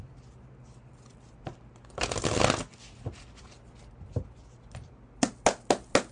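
A tarot deck being shuffled by hand. There are a few scattered taps and a brief rustling rush about two seconds in, then a quick run of sharp card snaps near the end, about five or six a second.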